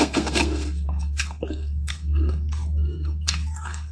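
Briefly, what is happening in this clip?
A person chewing and crunching a mouthful of crunchy food close to the microphone, in several louder bouts.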